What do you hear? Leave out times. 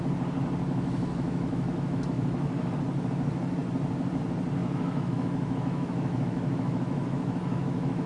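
Steady low mechanical hum with a faint, thin high tone held level throughout.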